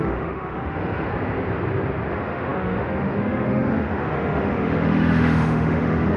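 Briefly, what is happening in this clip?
City buses driving past close by, engines running and tyres on the road, over steady street traffic.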